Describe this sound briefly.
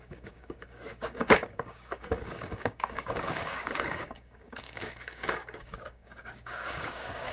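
Cardboard toy box being opened and its clear plastic tray pulled out.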